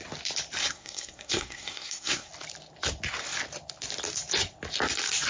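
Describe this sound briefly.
Hands squishing, pressing and stretching glossy green slime, giving sticky clicks, pops and crackles at irregular intervals.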